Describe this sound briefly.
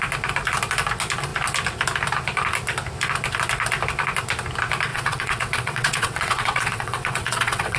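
Continuous fast typing on a Keychron K8 tenkeyless mechanical keyboard: a dense run of key clicks, broken by a few short pauses.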